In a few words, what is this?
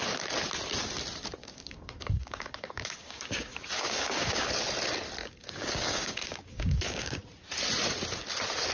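plastic bag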